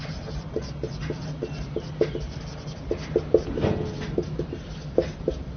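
Marker pen writing on a whiteboard: a run of short, quick strokes as letters are written, over a steady low hum.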